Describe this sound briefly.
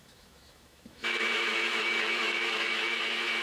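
Single-serve bullet-style blender running steadily while blending a smoothie.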